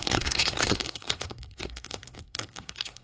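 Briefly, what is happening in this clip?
A trading card pack wrapper being torn open and crinkled.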